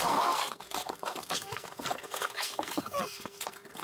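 Scissors dragged along the packing tape of a cardboard box, a loud short rasp at the start, followed by the flaps being pulled open and plastic air-cushion packaging crinkling and crackling.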